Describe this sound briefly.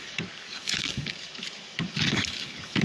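A freshly landed carp flapping while it is handled, heard as a run of irregular slaps, knocks and rustles.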